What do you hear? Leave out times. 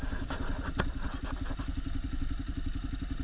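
Motorcycle engine running steadily at low road speed on a dirt road, with scattered clicks and rattles over the rough surface.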